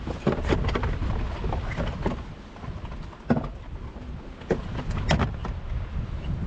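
Wind buffeting the microphone as a steady low rumble, with a string of sharp clicks and knocks from fishing tackle and the tackle box being handled close by, the sharpest about three and a half seconds in.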